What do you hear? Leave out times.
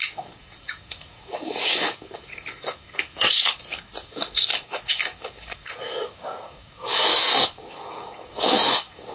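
Close-miked chewing of kimchi fried rice and Chapagetti black-bean noodles: a steady stream of wet mouth clicks and smacks.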